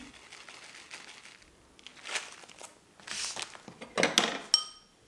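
Plastic bag of grated Parmesan crinkling in a few short bursts as it is handled and set down, with a short ringing clink near the end.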